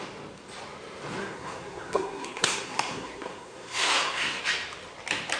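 Rummaging through a backpack: scattered rustles and a few light clicks of gear being handled, with a longer rustle about three and a half seconds in.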